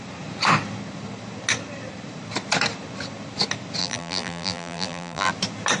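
Metal parts of a tractor starter motor clicking and knocking together as the armature and yoke housing are handled and fitted by hand: a dozen or so sharp knocks of varying strength, the loudest about half a second in, with lighter ticks in the middle.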